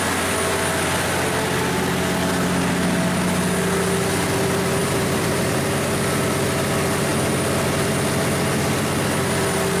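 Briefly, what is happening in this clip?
Cummins NTA855-G3 turbocharged six-cylinder diesel engine of a 350 kW standby generator set running steadily at its governed 1800 rpm, heard close with the enclosure doors open.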